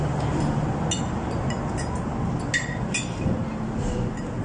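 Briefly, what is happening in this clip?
Cutlery clinking against a plate as food is handled, a handful of light, separate clinks at uneven intervals, over a steady low restaurant room hum.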